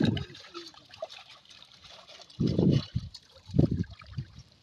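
Water trickling and sloshing as a collapsible ring-net fish trap is hauled and shaken in shallow river water, with a few heavier sloshes as the net is lifted.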